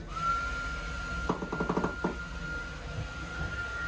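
Train running with a low rumble and a steady high squeal that sets in shortly after the start and holds. A quick run of clicks comes around halfway.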